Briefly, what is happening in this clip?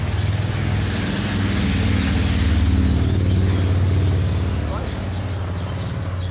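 Outdoor background sound.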